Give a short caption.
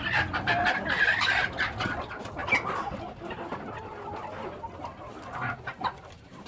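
A mixed flock of chickens, junglefowl and bantams, clucking and calling.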